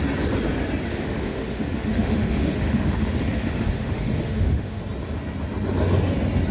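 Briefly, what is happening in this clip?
Mixed freight train's cars, autoracks and boxcars, rolling past close by.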